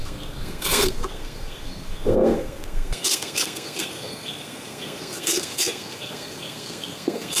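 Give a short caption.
A curved billhook knife cutting through a peeled banana stem, about nine crisp, short cuts at irregular intervals as the stem is sliced into discs.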